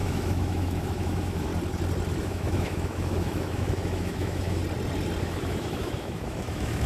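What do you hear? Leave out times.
Swaraj tractor's diesel engine running steadily under way, heard close from the driver's seat beside the exhaust stack.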